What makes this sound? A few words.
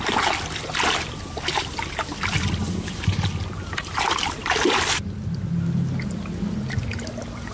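wading splashes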